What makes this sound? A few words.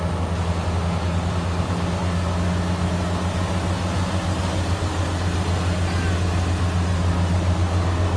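combine harvester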